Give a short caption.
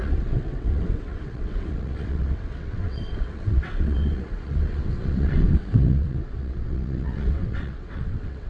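Metro-North commuter train running at speed, heard from inside the passenger car: a steady low rumble with irregular clicks of the wheels on the track.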